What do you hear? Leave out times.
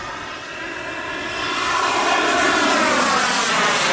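Model jet turbine (ENJET E160) of an RC J-10B jet running at high power: a continuous whine with a rush of air, its tone sweeping up and down as the jet climbs, hangs and passes.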